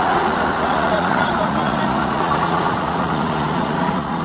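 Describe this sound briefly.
Diesel engine of a Tata tipper truck running under load as it drives, its pitch rising and falling.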